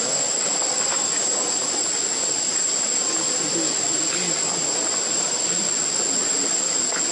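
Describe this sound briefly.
Steady, high-pitched insect chorus, one continuous shrill drone, with a few faint short chirps and rustles over it.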